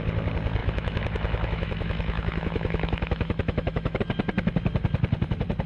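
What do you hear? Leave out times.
Bell UH-1 'Huey' helicopter flying low.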